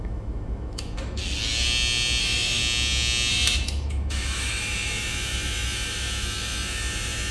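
Babyliss cordless hair trimmer, its cam follower newly replaced, switched on and running with a steady buzz for about two seconds, switched off, then run again from about halfway, a little quieter, to the end.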